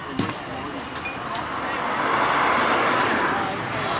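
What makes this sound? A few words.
vehicle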